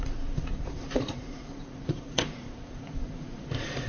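A few light clicks and knocks, about three over the few seconds, as a small circuit board is handled and freed from a metal bench vice, over a faint steady hum.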